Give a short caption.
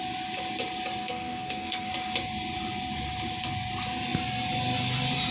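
DTF printer starting a print-head cleaning cycle over a steady hum.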